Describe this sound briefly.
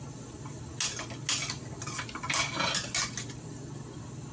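Metal spatula clanking and scraping against a metal wok while scooping the stir-fry out of the pan.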